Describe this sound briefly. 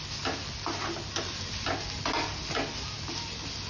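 Sliced onion and capsicum sizzling in a kadai while a slotted spatula stirs them.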